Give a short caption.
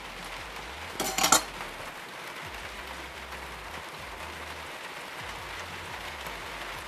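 A steady rushing hiss.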